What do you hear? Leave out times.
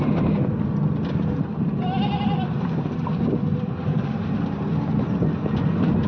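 Auto-rickshaw on the move, heard from inside its passenger cabin.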